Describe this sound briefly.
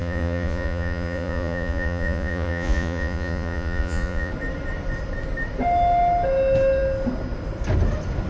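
Baltimore Metro subway train running at low speed through a station and stopping.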